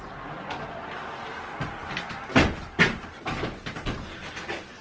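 A few knocks and clunks: a click at the start, two loud sharp knocks about two and a half and three seconds in, then several lighter clicks.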